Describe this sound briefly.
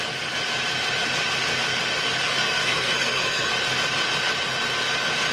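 Colchester Student metal lathe running with a steady whine over mechanical noise as it turns a copper disc on a mandrel.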